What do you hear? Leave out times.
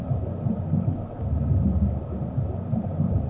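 Underwater ambience picked up by a submerged camera in a shallow lake: an uneven low rumble of moving water with scattered faint ticks.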